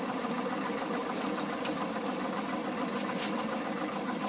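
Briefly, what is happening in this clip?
Sesame dehulling machine running steadily, a continuous mechanical hum with a few light ticks, as hulled sesame seeds stream out of its chute.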